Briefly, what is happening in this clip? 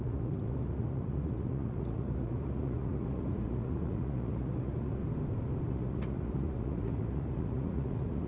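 Cabin noise of a Bombardier CRJ-900 airliner in flight.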